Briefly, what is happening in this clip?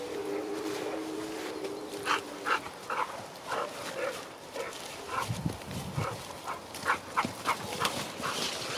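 A dog running and playing on grass, with a string of short, sharp sounds.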